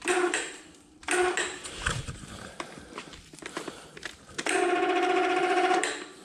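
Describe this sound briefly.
Electric chain hoist jogged in four short bursts, each starting with a click and a brief hum.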